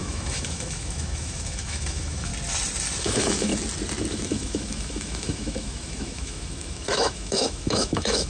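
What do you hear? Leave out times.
A wok of greens simmering with a soft steady hiss.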